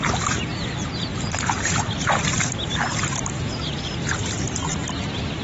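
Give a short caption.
Wading through shallow water: faint, irregular sloshing and splashing from legs moving through the water, with a few faint bird chirps.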